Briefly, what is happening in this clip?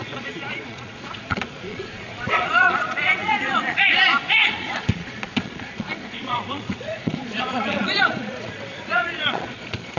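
Shouting voices of players on a grass football pitch during a match, coming in several bursts, with a few short knocks between them.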